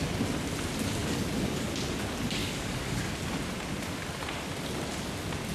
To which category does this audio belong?
Sound effects > Natural elements and explosions